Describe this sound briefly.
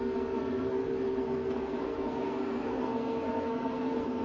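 Tractor engine running steadily under load while driving a RhinoAg TS10 ten-foot flex-wing rotary cutter through tall weeds.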